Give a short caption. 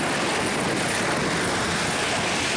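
Snowplow truck running steadily with its front plow blade down, pushing snow along the road: a continuous mix of engine noise and the blade scraping through snow.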